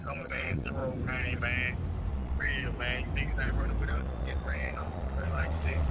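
Men's voices talking indistinctly in short phrases, over a steady deep rumble that grows stronger after the first second.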